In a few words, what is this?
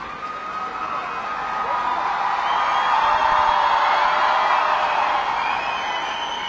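audience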